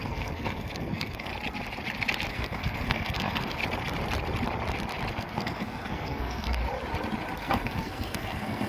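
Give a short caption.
Rumble and rattle of a bicycle rolling over a cobblestone street, with a few sharp clicks from the bike.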